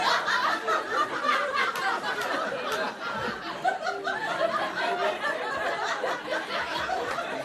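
Comedy club audience laughing together, a sustained wave of many voices that holds for several seconds.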